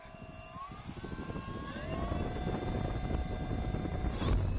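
A model airplane's motor and propeller spin up, heard from a camera right behind the propeller. A whine steps up in pitch about a half and one and a half seconds in. Near the end it gives way to a loud rush of propeller wash as the power comes up.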